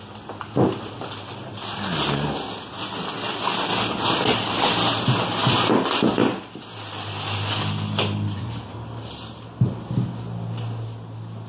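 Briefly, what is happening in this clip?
Thin plastic bag crinkling and rustling as a knife block is unwrapped from it, with several sharp knocks and taps from handling the box and block on a table.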